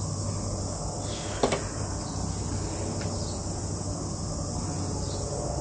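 Steady high-pitched chirring of insects, with one soft click a little under one and a half seconds in.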